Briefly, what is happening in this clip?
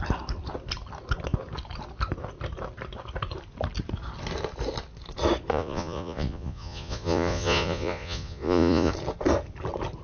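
Chewing and biting grilled daechang (beef large intestine): a steady run of crunchy crackles and wet mouth sounds, with several louder stretches of chewing.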